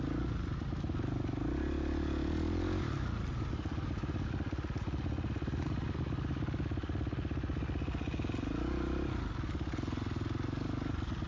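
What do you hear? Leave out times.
Onboard sound of a KTM 350 XC-F four-stroke dirt bike engine riding single-track trail. The engine note rises and falls repeatedly with the throttle.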